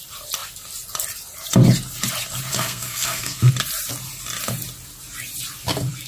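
Silicone spatula stirring a grainy mix of melted butter and sugar in a stainless steel bowl, with faint wet scraping and swishing against the metal. A few dull knocks break in, the loudest about one and a half seconds in.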